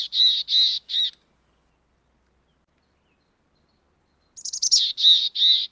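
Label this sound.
bird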